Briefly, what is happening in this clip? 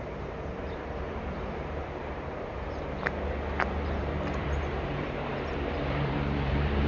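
The distant, steady drone of a B-25 Mitchell's twin radial piston engines.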